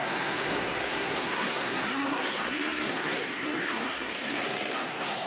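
Several 250cc motocross bikes racing, their engines revving up and down in overlapping, rising and falling notes.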